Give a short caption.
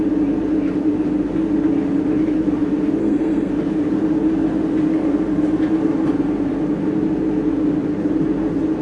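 Model train running on the layout.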